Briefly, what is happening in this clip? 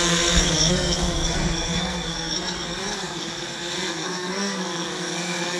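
DJI Phantom 3 Standard quadcopter's four propellers and motors whining in flight, the pitch wavering up and down as it manoeuvres.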